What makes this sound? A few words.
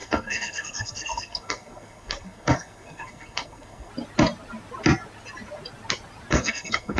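computer mouse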